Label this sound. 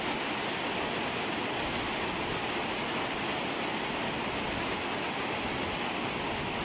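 rushing water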